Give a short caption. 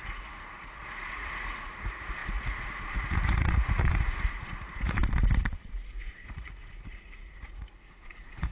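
Mountain bike descending a rocky dirt singletrack.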